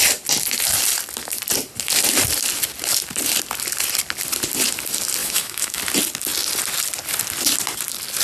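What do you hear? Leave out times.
Hands squishing, pressing and folding glossy slime studded with small foam beads: irregular wet clicks, pops and crackles as the slime is squeezed and stretched.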